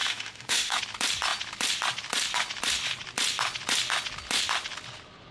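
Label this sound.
suppressed rifle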